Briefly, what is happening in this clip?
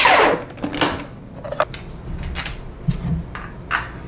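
Electric food processor running at full speed, mixing a stiff cracker dough with shredded cheddar, with a steady high whine.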